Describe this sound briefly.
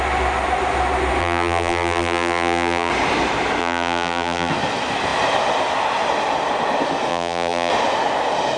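Class 57 diesel locomotive 57314 hauling a rake of Mark 1 coaches through a station.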